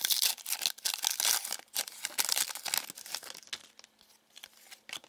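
Crinkling and tearing of a trading-card pack wrapper handled close up, a dense run of crackles that thins out after about four seconds to a few faint ticks.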